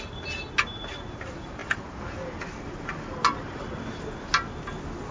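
Metal spatula striking a large flat tawa griddle while chopping and spreading a curry on it: four sharp clacks about a second apart, over a steady background noise.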